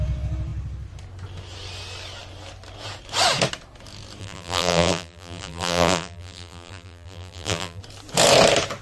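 Cordless drill boring into a rubberwood rail in five short bursts, starting about two and a half seconds in.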